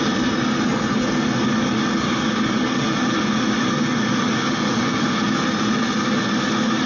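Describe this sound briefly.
Handheld canister gas torch burning steadily as it heats the copper pipe at a refrigerator compressor for brazing.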